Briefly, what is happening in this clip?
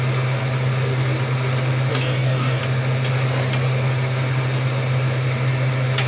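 A metal spoon stirring and scraping macaroni in a metal kadhai on a lit gas stove, with some sizzling and occasional sharp clinks of the spoon against the pan. A steady low hum sits under it throughout.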